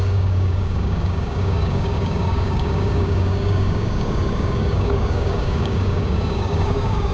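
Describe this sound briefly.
Honda ST1300 Pan European's V4 engine running steadily under way, over constant road and wind rumble.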